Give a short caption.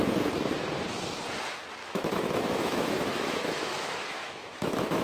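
Fireworks display going off: a loud, dense, continuous mass of popping bursts that drops away and starts again several times.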